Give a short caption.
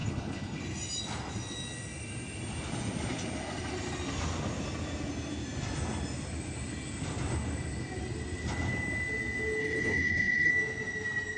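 Norfolk Southern freight train's cars rolling past: a steady rumble of wheels on rail.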